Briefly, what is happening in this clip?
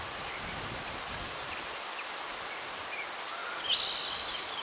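Steady high insect trill.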